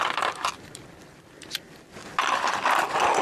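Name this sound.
cartridge cases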